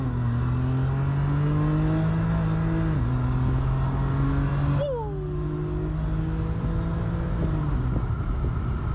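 Supercharged Lexus IS350's 3.5-litre V6 heard from inside the cabin, pulling through the gears. The engine note drops at upshifts near the start, about three seconds in and near eight seconds. A high whine sweeps down sharply about five seconds in.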